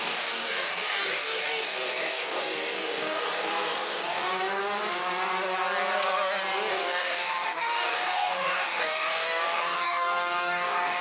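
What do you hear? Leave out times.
Several racing kart engines running on the track, overlapping, their pitch rising and falling again and again as the karts pass and change speed.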